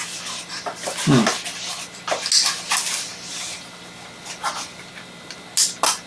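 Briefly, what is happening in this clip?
A few short, sharp clicks and knocks of small objects being handled on a desk.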